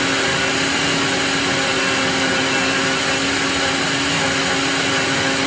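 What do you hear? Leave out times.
Countertop blender motor running at a steady speed, puréeing strawberries into a liquid.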